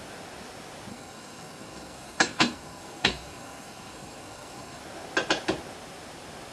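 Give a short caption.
Hand tool clinking against the steel screws and body of a lathe chuck while the screws are given a final tightening.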